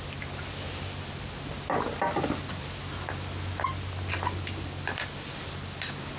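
Scattered light clicks and clinks of tableware: a sake glass, a small porcelain dish and chopsticks being handled, the two loudest about two seconds in, followed by softer taps of chopsticks against the dish.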